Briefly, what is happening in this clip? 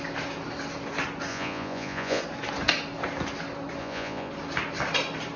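Irregular light clicks and scuffs of a Malinois puppy's paws and a person's steps moving on a hard floor during heeling, over a steady low hum.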